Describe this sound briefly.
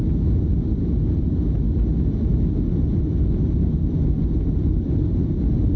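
Steady low rumble of a Boeing 737-500's jet engines and rolling wheels, heard from inside the cabin over the wing as the airliner moves along the runway.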